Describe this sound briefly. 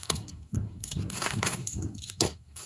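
Clear plastic bags and foil blister packs of tablets crinkling and rustling in the hands as they are handled and sorted, in many irregular crackles.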